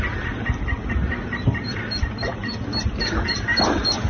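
Ducklings peeping faintly in a quick string of small high peeps, about four a second.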